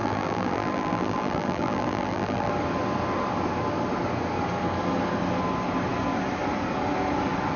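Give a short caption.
Heavy-duty lathe running while it turns a large grooved steel roll: a steady mechanical drone from the drive and gearing, with several held whining tones.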